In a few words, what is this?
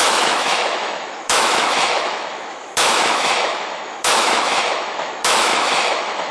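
gunshot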